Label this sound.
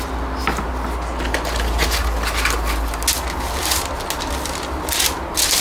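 paper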